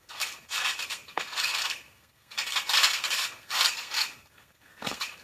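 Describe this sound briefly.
Trampoline springs creaking and squeaking in irregular bursts as a person bounces, lands and rolls on the mat, with a few brief dropouts where the sound cuts out.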